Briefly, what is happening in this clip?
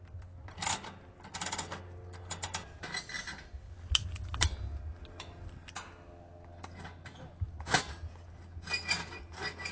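Scattered sharp clicks, taps and small metal clinks of a screwdriver and fingers working on a portable kerosene heater's igniter coil and ignition knob.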